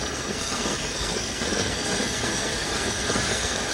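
Steady mechanical running noise of a working steam engine, an even hiss and rumble with no distinct beats.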